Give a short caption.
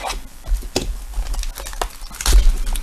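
Plastic shrink wrap being torn and crinkled off a cardboard trading-card hobby box.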